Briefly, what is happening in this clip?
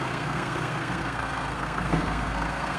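Engine of a self-loading mobile concrete mixer running and revving, its pitch rising and falling as the machine drives and works its loading bucket.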